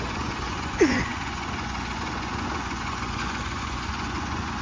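Farmtrac 60 and other tractor diesel engines idling steadily. About half a second in, a brief loud sound falls sharply in pitch over the rumble.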